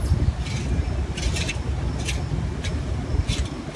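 Garden rake dragged through loose dirt, fluffing up the soil in repeated short scraping strokes over a low rumble.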